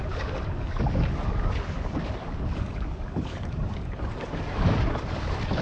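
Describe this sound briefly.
Wind buffeting the microphone with a steady low rumble, over choppy sea water splashing and slapping against the hull of a Hobie Passport 12 kayak under way.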